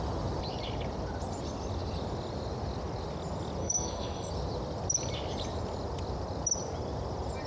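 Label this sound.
kingfisher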